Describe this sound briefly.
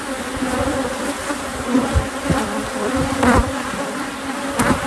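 Honeybees from an open hive buzzing in a steady, massed hum, with a few sharp knocks scattered through it.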